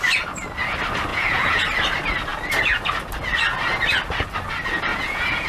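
Birds chirping and whistling: a string of short calls that glide up and down in pitch.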